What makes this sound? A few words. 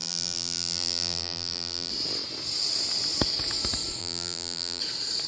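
crickets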